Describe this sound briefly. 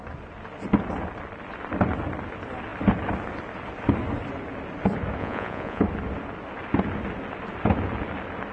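Fireworks display.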